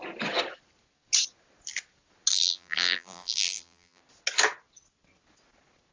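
Cigar cutters snipping the caps off cigars: a string of short, sharp snips and clicks, about six over three seconds.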